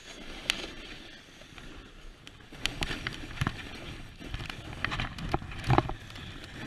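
Snowboard riding fast through powder snow, heard from a camera worn by the rider. There is a steady rush of snow and wind, broken by sharp scrapes and knocks as the board hits bumps and brushes through snow-laden branches. The strongest knock comes near the end.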